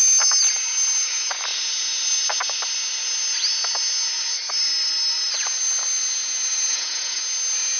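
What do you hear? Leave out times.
High-pitched whine of a desktop CNC router's spindle, a compact trim router, running a round-over bit along the edge of a pine board.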